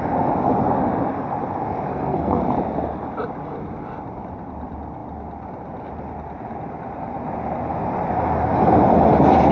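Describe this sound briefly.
Road traffic: cars passing close by, their noise swelling and fading.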